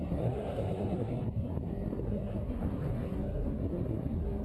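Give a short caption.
Steady, loud wind noise from airflow rushing over the camera microphone of a paraglider in flight, swelling slightly a few times.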